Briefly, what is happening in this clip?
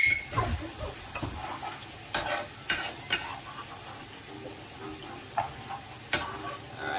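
Steak sizzling in a non-stick frying pan on a gas hob, with many sharp, irregular clicks and scrapes of a metal utensil against the pan as the fat is trimmed off.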